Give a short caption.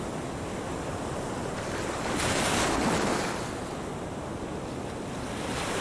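Ocean surf: a steady rush of water with about five waves breaking.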